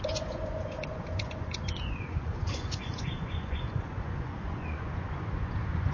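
Wild birds calling in the background: two clusters of short high chirps and clicks, a held whistle lasting about a second and a half, and a brief falling note, over a steady low rumble.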